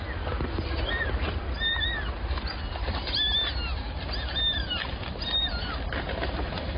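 Newborn kittens mewing: about six short, thin, high-pitched calls, each rising and falling, spread over several seconds, with a few faint rustling ticks between them.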